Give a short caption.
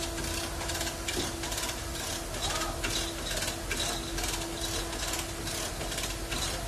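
Lever chain hoist being worked back and forth.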